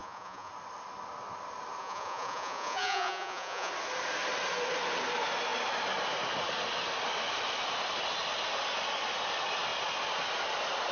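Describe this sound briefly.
Siemens Vectron electric locomotive hauling a freight train of car-carrier and tank wagons through a station at speed.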